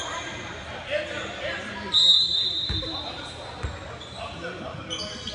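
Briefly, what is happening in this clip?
Basketball game on a hardwood gym court: the ball bouncing, a few short high sneaker squeaks, and indistinct voices of players and spectators, echoing in the large gym.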